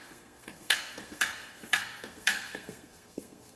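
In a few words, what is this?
vacuum pump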